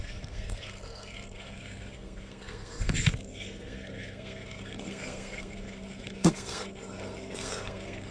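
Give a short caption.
A steady engine drone runs throughout.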